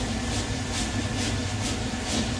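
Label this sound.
wok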